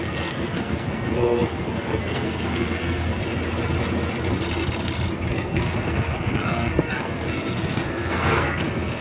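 Steady running noise inside a moving passenger vehicle: a constant low rumble with an even rush of travel noise over it.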